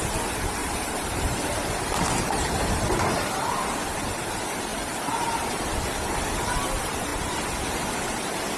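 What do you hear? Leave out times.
Fast floodwater rushing down a street as a steady, loud roar of churning water.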